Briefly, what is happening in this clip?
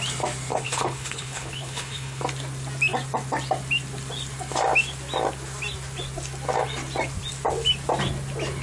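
Mother hen clucking softly and repeatedly to her chicks.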